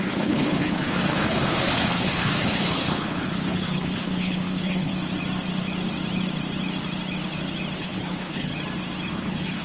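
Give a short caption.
Heavy diesel engine of the box-girder transporter and launching machinery running steadily: a low, even drone.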